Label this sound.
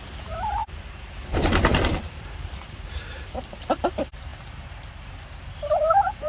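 chicken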